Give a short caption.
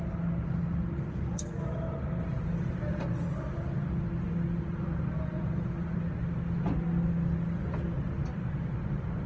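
Nissan pickup's engine idling, a constant low hum heard from beneath the truck.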